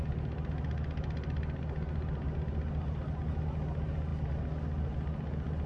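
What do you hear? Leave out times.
Passenger ship's engines running with a steady, deep hum that neither rises nor falls as the ship berths alongside the quay.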